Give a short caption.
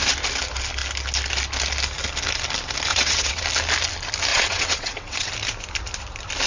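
Clear plastic parts bag being unwrapped by hand, crinkling and crackling with many small rustles, over a low steady hum.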